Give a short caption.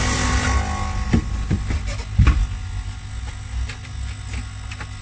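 Cleaning liquid sprayed onto car carpet from a Kärcher spray extractor.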